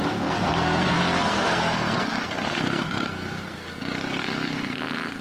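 Quad bike engine running as it is ridden close past and then away, the pitch rising and falling with the throttle, with a sharp knock about two seconds in. From about four seconds in the engine settles to a steadier, quieter note.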